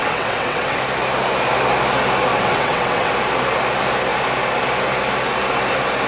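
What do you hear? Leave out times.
Steady drone of a Diamond Katana light aircraft's engine and propeller in level flight, with a constant low hum under an even hiss.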